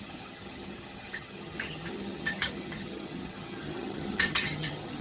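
Metal spoon clinking against the rim of an aluminium cooking pot: a few light taps, then a quick run of louder taps about four seconds in, knocking ginger-garlic paste off the spoon.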